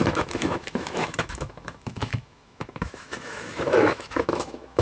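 Stiff cardboard mailer envelope with packing tape being handled: irregular rustling and crinkling with many small clicks and scrapes of card.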